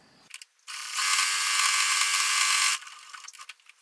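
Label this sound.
sewing machine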